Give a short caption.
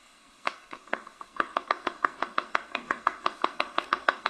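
Needle EMG audio monitor playing a motor unit firing in the tibialis anterior muscle, heard as a train of sharp clicks.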